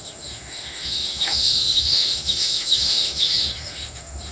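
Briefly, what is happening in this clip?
Birds chirping and calling over a steady, high insect buzz.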